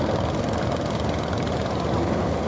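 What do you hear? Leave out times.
Engines of several motorised wooden fishing boats and outrigger canoes running steadily as they head in, a continuous dense drone.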